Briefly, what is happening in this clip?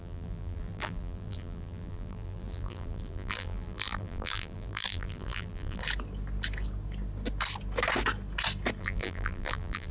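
A person chewing pav bhaji (buttered bread rolls with mashed vegetable curry) close to the microphone.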